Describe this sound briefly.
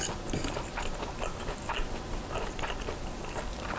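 Close-miked eating sounds: a person chewing and biting mouthfuls of spicy braised kimchi with pork and glass noodles, with irregular wet smacks and sharp clicks.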